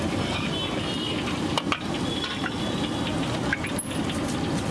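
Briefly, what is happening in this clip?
Gas wok burner running at full flame under a wok of heating oil, a steady low rush.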